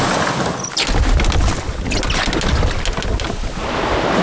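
Steady rush of river water, then from about a second in the louder churn of whitewater rapids around a paddled canoe, with wind buffeting the microphone. A run of sharp knocks and splashes comes in the first half of the rapids.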